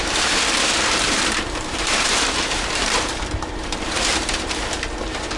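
Packaging rustling in bursts as it is handled, a crinkly hiss that swells and fades several times.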